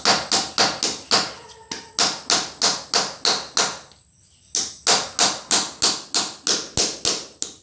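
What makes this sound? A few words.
hammer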